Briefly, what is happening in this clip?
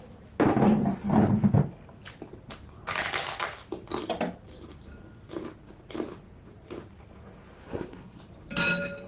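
A spoon clinking against a ceramic soup bowl, several strikes ringing briefly, among close-miked chewing and eating noises of meatball soup.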